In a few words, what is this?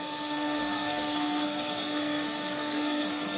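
CNC router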